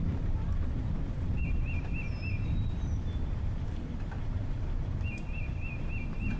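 Birdsong over a steady low rumble: a short warbling trill repeats about every three and a half seconds, with a few faint higher chirps between.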